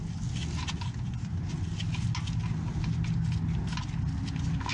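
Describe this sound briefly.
Light clicks and ticks as a gloved hand turns the drain plug out of a Ford Fusion's oil pan.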